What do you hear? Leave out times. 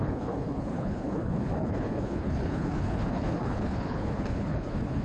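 Airflow buffeting the microphone of a camera mounted on a paraglider in flight: a steady, loud wind rumble.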